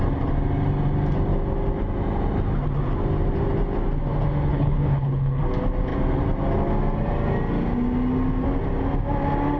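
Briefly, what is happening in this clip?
V8 engine of a Ford Fairmont track car heard from inside the cabin, loud and constant, its pitch climbing as it accelerates and dropping back several times as it brakes and shifts around a road course.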